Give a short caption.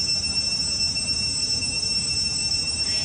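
Steady, shrill insect drone with high unwavering tones and a low rumble underneath.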